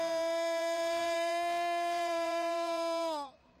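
A man's long, loud held shout on one steady high note, sliding down and cutting off about three and a half seconds in. It is a commentator's celebratory yell, which he later calls his longest in two years.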